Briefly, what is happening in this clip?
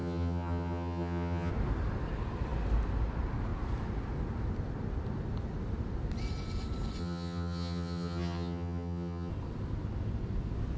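Steady low rumble of outdoor background noise.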